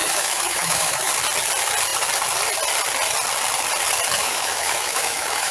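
Firework ground fountain burning with a steady loud hiss and dense crackle; its sparks are molten bismuth from a titanium and bismuth trioxide mix that cracks as it burns.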